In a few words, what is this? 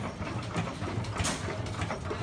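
stationary engine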